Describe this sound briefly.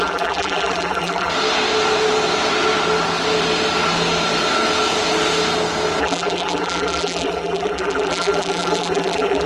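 Boeing 737 MAX's CFM LEAP-1B turbofan engines running at low taxi power as the airliner rolls along the runway.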